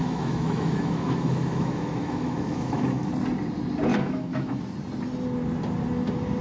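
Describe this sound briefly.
SDLG crawler excavator's diesel engine running steadily under hydraulic load as the machine swings and works its bucket, with two sharp knocks.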